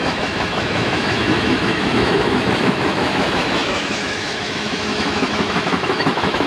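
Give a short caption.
A freight train of hopper cars rolling past close by: steel wheels on rail making a steady, loud running noise laced with a rapid clickety-clack.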